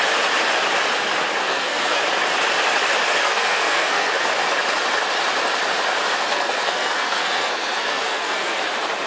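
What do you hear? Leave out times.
Plasser & Theurer ballast cleaning machine at work.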